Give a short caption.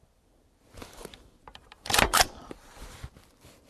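A single rifle shot from a Warwick Firearms WFA1 in .300 Blackout.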